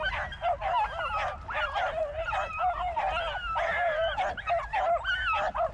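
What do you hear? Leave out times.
Pack of beagles giving tongue on a rabbit hunt: a continuous run of high, overlapping yelping barks from several dogs, the cry of hounds working a rabbit's scent.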